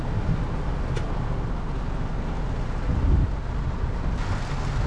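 Torrential rain on a car's roof, heard from inside the car: a steady hiss, with deeper rumbles about three seconds in and again near the end.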